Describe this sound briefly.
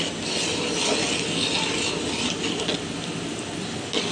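A steel spoon stirring in an aluminium pot of milk, scraping round the pot.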